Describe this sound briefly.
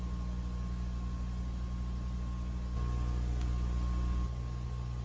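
Steady low electrical hum with a constant thin whine and an even hiss, with no race or crowd sound.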